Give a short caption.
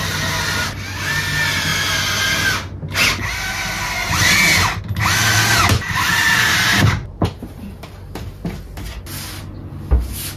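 Power drill running in a string of short bursts.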